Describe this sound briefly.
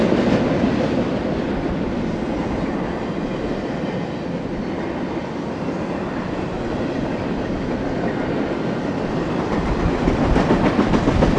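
BNSF double-stack intermodal freight train's well cars rolling past, steel wheels on rail making a continuous rumble with clickety-clack.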